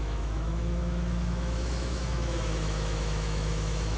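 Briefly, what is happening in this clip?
Link-Belt 3400 excavator's diesel engine running under load.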